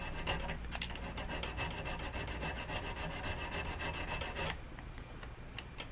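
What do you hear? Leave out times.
Small needle file rasping back and forth on a piece of brass held in a vise, filing out a narrow slot in quick, even strokes.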